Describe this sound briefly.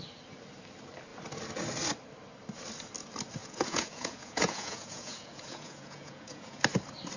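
Cardboard shipping box being torn open by hand: packing tape and cardboard ripping in a series of short tears, with rustling and scraping of the flaps between them.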